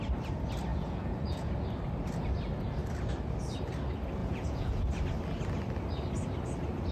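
Outdoor ambience of birds chirping and calling in many short, scattered notes over a steady low rumble.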